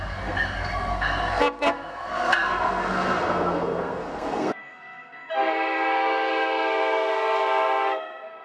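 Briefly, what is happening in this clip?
Train horns sounding in a run of separate recordings. First comes a horn over the rumble and clatter of a moving train.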